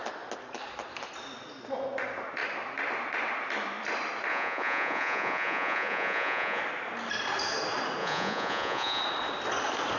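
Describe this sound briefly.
Table tennis balls clicking off bats and tables.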